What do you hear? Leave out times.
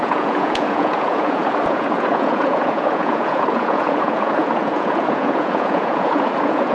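A stream running steadily over rocks, a continuous rushing that shifts slightly in tone a couple of times. A few single sharp clicks sound over it.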